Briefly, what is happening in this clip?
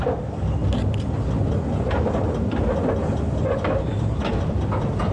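Narrow-gauge train running along the track, heard from on board: a steady low rumble with irregular clicks and clacks as the wheels pass over the rail joints.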